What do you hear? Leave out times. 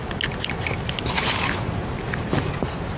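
Small plastic clicks and rattles of USB plugs and cables being handled and plugged in.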